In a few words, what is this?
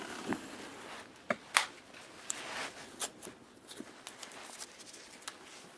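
electric motor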